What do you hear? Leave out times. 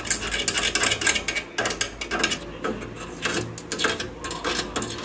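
Metal tip of a screwdriver-style line tester scraping and poking in the air-intake hole of a gas stove burner's mixing tube: irregular scratching and small clicks as it digs out the debris clogging the hole. That blockage starves the gas of air and makes the flame burn yellow.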